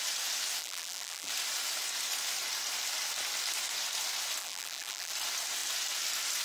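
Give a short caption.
Aromatics sizzling in oil in a frying pan while sliced bitter melon is tipped in: a steady frying hiss that grows slightly louder, with a few knocks.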